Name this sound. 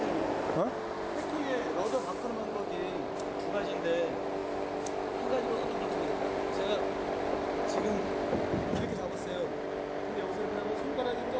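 electric motor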